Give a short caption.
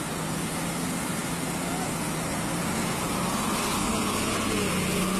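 Muddy floodwater rushing steadily across a road, with a bus engine running as it drives through the water.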